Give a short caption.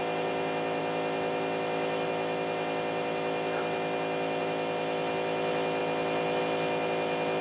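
Steady electrical hum of a CNC pen-drawing machine's motors while it draws, with a few faint ticks.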